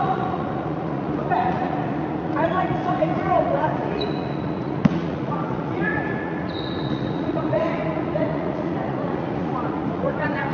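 Basketball bouncing on a hardwood gym floor, a few sharp bounces echoing in a large hall, with people talking. Two short high squeaks come about four and six seconds in.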